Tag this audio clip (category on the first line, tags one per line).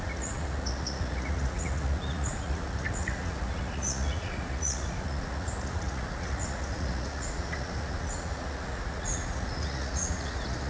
Soundscapes > Nature
modified-soundscape
soundscape